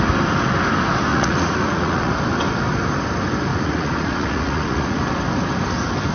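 Steady background noise: a continuous low rumble and hiss.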